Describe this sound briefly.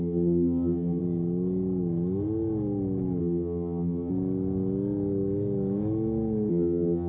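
Can-Am Maverick side-by-side's engine running under load on the move.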